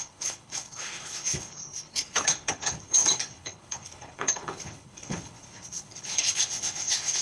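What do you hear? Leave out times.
Hand-sanding a carved wooden stick handle of soft London plane: runs of quick rasping rub strokes, with pauses and a few sharp knocks of the wood or tools in between.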